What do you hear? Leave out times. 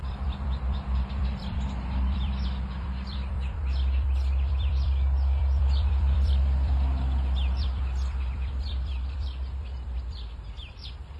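Small birds chirping in quick, repeated notes over a low outdoor rumble.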